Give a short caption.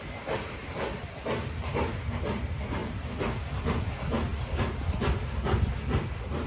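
Exhaust beats of 7029 Clun Castle, a four-cylinder GWR Castle-class steam locomotive, quickening as it pulls away from a standing start. Under them is the low rumble of its coaches rolling close by, which grows and takes over as the beats blur together.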